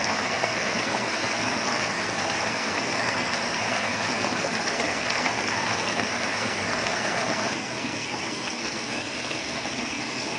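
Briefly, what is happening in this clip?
Small petrol-engine water pump running, with rushing water.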